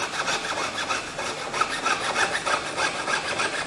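Jeweller's piercing saw cutting a small piece held on the wooden bench pin, in quick, even up-and-down strokes, several a second.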